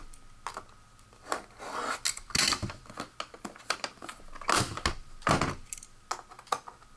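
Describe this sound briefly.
Plastic wrap being cut, torn and crinkled off a yellow aluminium Panini Flawless card briefcase, with clicks and knocks as the metal case is handled and set down.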